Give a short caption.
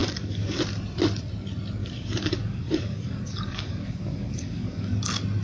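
Chewing a mouthful of hard white ice chunks.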